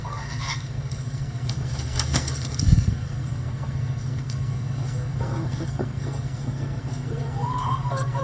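Bantam chickens in a coop run: a brief rustle of clicks and a low thump about two and a half seconds in, then near the end a chicken starts a rapid pulsed clucking call that rises in pitch, over a steady low hum.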